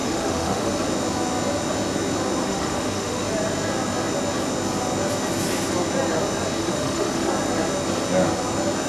Pagari Shop, Pagari Estonia
sounds captured inside the local shop. recorded during the field work excursion for the Estonian National Museum.